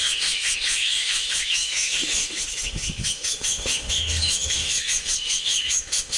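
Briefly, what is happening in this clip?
Budgerigars fighting.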